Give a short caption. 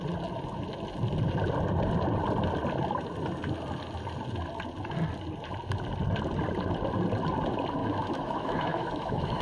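Scuba regulator breathing heard underwater through a camera housing.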